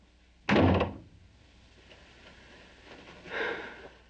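Wooden office door shutting with a single thud about half a second in. A sharp click comes near the end.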